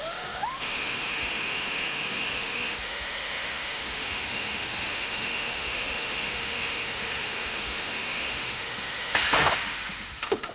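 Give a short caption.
Angle grinder with a cutting wheel cutting through rusted steel frame rivets.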